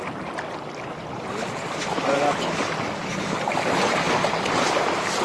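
Wind and waves at the shoreline: a steady noise that grows louder about one and a half seconds in, with a short pitched sound about two seconds in.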